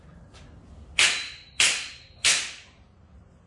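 A large flat steel ring struck three times, about two-thirds of a second apart: each a sharp metallic crack that dies away in about half a second, with a faint high ring carrying between the strikes.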